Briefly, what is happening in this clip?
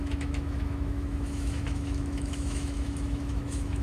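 Fishing boat engine running steadily: a constant low drone with an unchanging hum.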